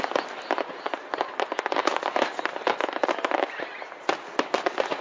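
Aerial fireworks shells bursting in quick succession: a dense run of sharp bangs and pops, with a brief lull about four seconds in.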